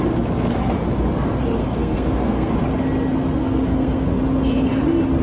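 Steady low rumble of a Shinkansen bullet train moving through the station. A steady hum joins in about two seconds in.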